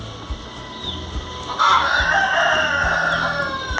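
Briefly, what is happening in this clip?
A rooster crowing.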